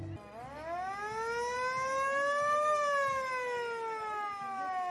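An antique fire engine's siren winds up to a peak about three seconds in, then slowly winds down.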